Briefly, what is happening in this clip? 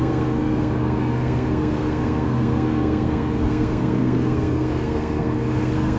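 Speedboat engine running steadily at speed, an even engine drone under a constant rush of water and spray along the hull.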